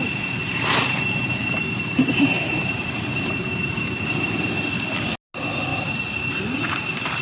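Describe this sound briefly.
Outdoor forest ambience: a steady, high two-pitched insect drone throughout.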